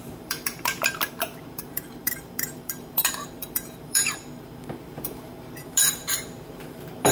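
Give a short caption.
A utensil beating a raw egg in a small ceramic bowl.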